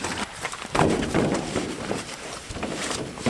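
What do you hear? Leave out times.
Folding camp cot being set down and shifted into place.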